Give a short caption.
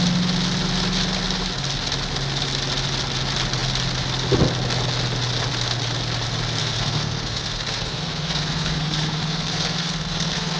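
Heavy rain hitting a moving car, heard from inside the cabin, over the steady drone of the Ford Mustang Bullitt's V8, whose pitch steps up and down a few times.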